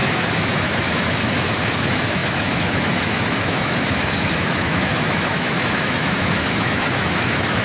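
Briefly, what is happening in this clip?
Jute-processing machinery in a mill running, a loud, steady mechanical din with a dense hiss.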